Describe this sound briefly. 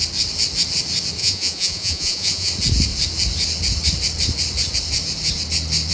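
Crickets chirping in a steady, rapid, even pulse, with a faint low hum underneath.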